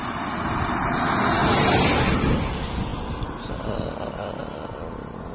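A road vehicle passing by: a rushing noise that swells to a peak about two seconds in and then fades away.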